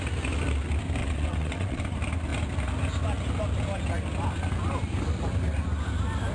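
Loud, steady low engine rumble from classic cars rolling slowly past at low speed, with people talking in the background.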